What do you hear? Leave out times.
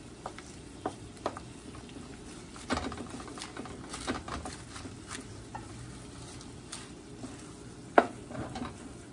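Wooden spoon stirring and scraping beaten egg in a nonstick pan over a steady frying sizzle, with scattered knocks of the spoon against the pan.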